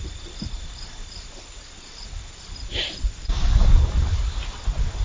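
Insects, crickets, trilling steadily in a grassy pasture, with a faint regular chirping pulse in the first half. About three seconds in comes a short high chirp, and soon after a low rumble of wind on the microphone grows louder.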